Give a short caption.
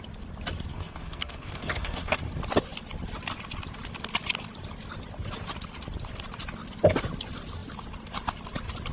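Close-miked chewing and eating: many irregular wet mouth clicks and smacks as meat curry and rice are bitten and chewed.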